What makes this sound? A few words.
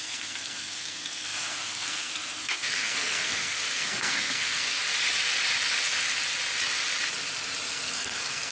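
knife chopping, frying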